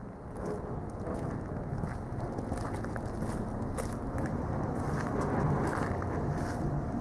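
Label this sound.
footsteps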